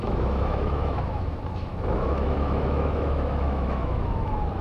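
SYM Tuscani 150cc scooter running at steady riding speed, heavy wind rumble on the microphone over the engine, with a faint whine that wavers and falls away near the end.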